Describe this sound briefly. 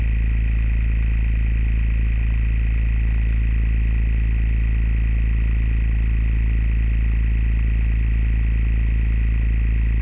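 Small aircraft's motors running steadily, heard close up through the onboard camera.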